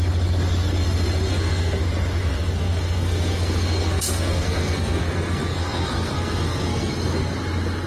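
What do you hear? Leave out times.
VIA Rail passenger train passing close by: the EMD F40PH-2 diesel locomotive's deep engine rumble draws away as the coaches roll past on the rails. The rumble slowly fades.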